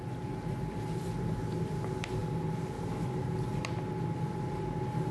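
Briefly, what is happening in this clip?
Steady machine hum with a constant whining tone over a low drone, and a few faint clicks.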